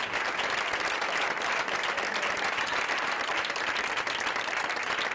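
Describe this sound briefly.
Audience applauding: a long, steady round of clapping from many hands.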